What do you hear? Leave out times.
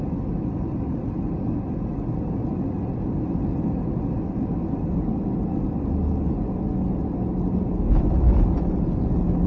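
Airbus A321 cabin noise on final approach at a window over the wing: a steady roar of engine and airflow that slowly grows louder.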